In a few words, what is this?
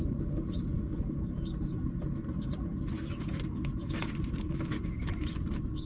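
nestling bird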